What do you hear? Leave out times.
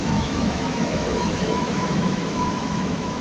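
White-and-red electric multiple unit passing close along the platform and pulling away.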